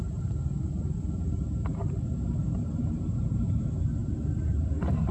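Steady low rumble, with a faint click about one and a half seconds in and a few more near the end.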